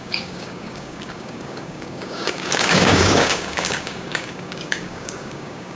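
Close-up mouth sounds of someone chewing a mozzarella burger: scattered soft clicks, with a louder noisy stretch of about a second roughly two and a half seconds in.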